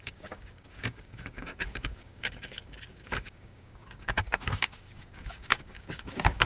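Plastic housing of a DEFA Termini II car cabin heater being handled and fitted back together: scattered light clicks and knocks of plastic parts and cable, coming more often in the second half.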